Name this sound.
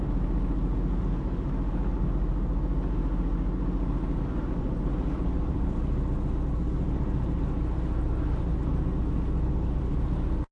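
jet ski engine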